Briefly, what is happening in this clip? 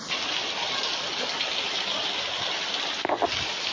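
Shallow, muddy floodwater rushing across a paved yard.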